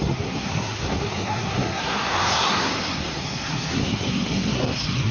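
City street traffic: a steady mix of vehicle engines and tyre noise, with one vehicle passing close about halfway through.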